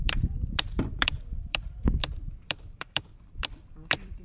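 Sharp knocks of hard shell being struck, about a dozen in a loose rhythm of two or three a second, as spider conch shells are knocked open to get the meat out.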